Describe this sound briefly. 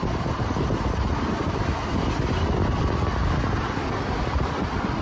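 Wind buffeting the microphone and road noise from a moving motorbike in city traffic: a continuous, uneven low rumble with a hiss above it.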